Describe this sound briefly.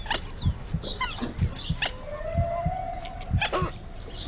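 A recorded heartbeat thumping steadily, layered with animal calls.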